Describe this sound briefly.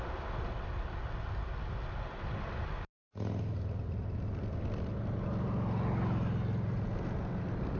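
Road traffic heard from a bicycle: wind on the microphone and road noise.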